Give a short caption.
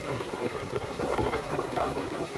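KTM sport motorcycle ridden slowly: engine running under wind and road noise on the rider's microphone, rising and falling in level.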